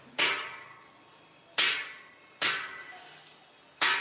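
Four sharp metallic clangs at uneven intervals, each ringing out briefly, like hammer blows on steel.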